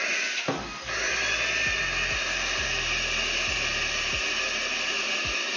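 AutoBot VX cordless handheld vacuum cleaner with a brushless motor running steadily, its nozzle covered by a palm that the suction holds in place. The whine dips and wavers briefly at the start and about half a second in, then runs evenly.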